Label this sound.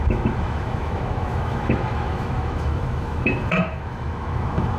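rolling pin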